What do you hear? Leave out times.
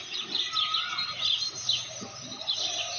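Mixed birdsong: many birds chirping and calling at once.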